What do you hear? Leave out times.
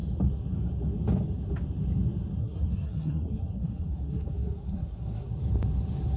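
Passenger train running: a steady low rumble of the carriage and its wheels on the rails.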